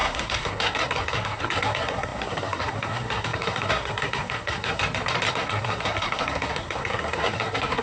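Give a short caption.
Wooden spinning wheel turning steadily while wool is spun into yarn: a continuous mechanical whirr with a fast, even rattle.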